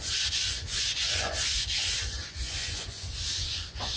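Wiping the steel flat top of a Blackstone griddle by hand: faint rubbing strokes, about three a second, that weaken after about two and a half seconds. It is the wipe-down that follows scraping the griddle clean after cooking.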